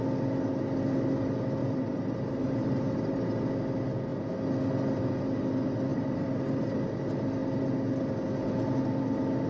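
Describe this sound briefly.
A 1974 John Deere 6600 combine running steadily under load while harvesting soybeans, heard from the cab: a constant drone of engine and threshing machinery with a steady hum that does not change.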